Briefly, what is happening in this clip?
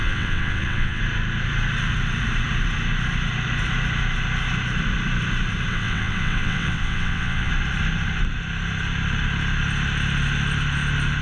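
Ducati ST4S's V-twin engine running steadily under way, heard from the moving motorcycle along with dense rushing noise.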